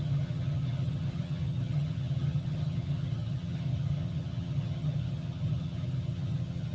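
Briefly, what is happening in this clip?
LG Twin Wash Mini pedestal washer running its wash cycle with a sudsy load.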